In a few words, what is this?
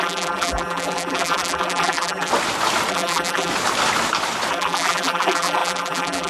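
rain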